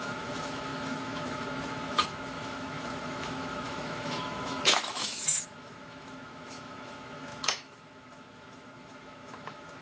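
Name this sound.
metal parts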